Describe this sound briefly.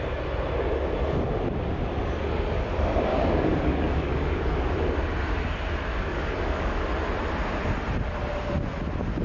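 Twin jet engines of a Lion Air Boeing 737 at takeoff power during its takeoff roll, a steady distant rumble, with wind buffeting the microphone.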